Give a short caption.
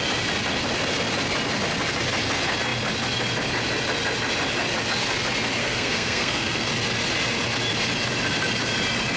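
Norfolk Southern freight train rolling past, a loud, steady noise of railcar wheels on the rails.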